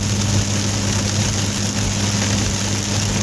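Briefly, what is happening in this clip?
Car driving at a steady speed, heard from inside the cabin: a constant low engine and road hum under an even hiss of tyres on a wet road in the rain.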